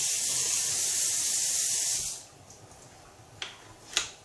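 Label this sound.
hiss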